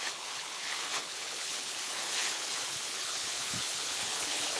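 Outdoor ambience: a steady hiss of leaves stirring in the breeze, with a few light rustles and soft taps.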